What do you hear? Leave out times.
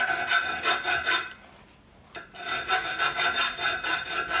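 A hacksaw cutting a steel bar clamped in a vise.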